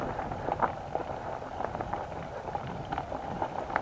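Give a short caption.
Mountain bike rolling downhill over a rocky dirt trail: tyres crunching over stones and roots.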